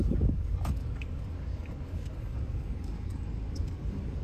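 Steady low rumble of a car moving slowly, heard from inside the cabin, with a single sharp click about a second in.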